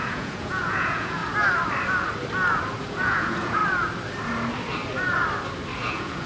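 Birds calling: short, arched cries that come in quick clusters about once a second.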